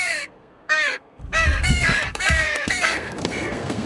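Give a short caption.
Crow cawing.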